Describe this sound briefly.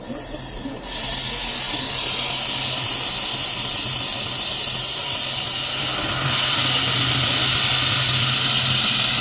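Gas brazing torch hissing steadily while silver-brazing a knife puncture in a refrigerator's freezer plate to seal the leak.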